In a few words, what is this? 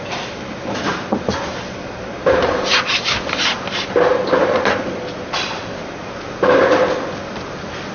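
wooden board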